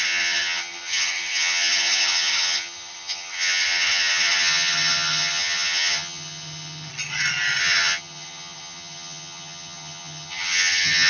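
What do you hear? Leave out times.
Bosch GWS 8-100 CE angle grinder running at a low speed setting, its motor humming steadily while the disc cuts into thin sheet metal in a series of short passes.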